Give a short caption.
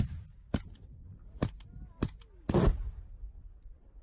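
Rifle fire at close range in single shots.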